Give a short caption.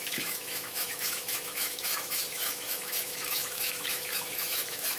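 Kitchen knife scraping scales off a wet horse mackerel on a wooden cutting board.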